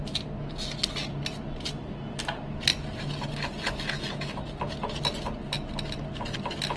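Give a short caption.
Two-part epoxy being mixed by hand with a small tool.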